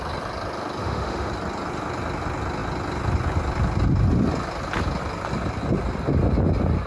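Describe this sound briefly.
Scania G270 truck's diesel engine idling steadily, with several short low rumbles of wind buffeting the microphone.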